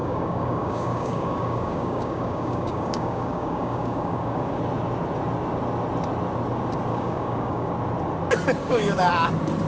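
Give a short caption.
A steady low mechanical drone with a few constant hum tones, unchanging in level throughout.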